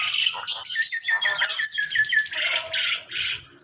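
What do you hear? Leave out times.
Several caged birds calling at once: whistles, squawks and quick runs of repeated chirps, overlapping.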